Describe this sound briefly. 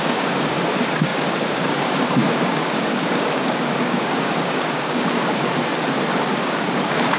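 Small stream running over a rocky riffle, a steady rushing of water.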